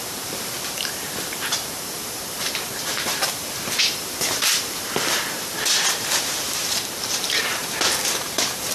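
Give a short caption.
Scattered sharp metallic clicks and knocks as a transmission adapter housing is handled and fastened onto an NV242 transfer case.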